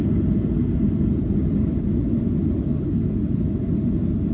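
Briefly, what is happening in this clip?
Cabin rumble of a Boeing 737 landing.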